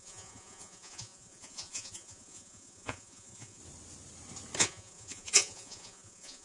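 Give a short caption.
Scattered light clicks and taps of small repair tools, a precision screwdriver and tweezers, being handled against an opened smartphone and the table.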